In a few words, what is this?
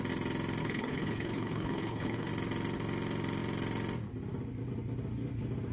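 motorcycle engine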